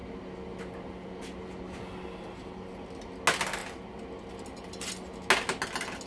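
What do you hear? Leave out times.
Hammer striking a steel-spoked aluminium bicycle rim to knock out rusted, seized spokes.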